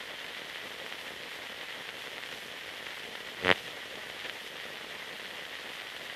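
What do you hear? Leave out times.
Steady hiss of a silent archival film soundtrack.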